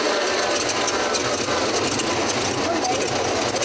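Large vintage car engine running steadily with a low, pulsing note, its bonnet open.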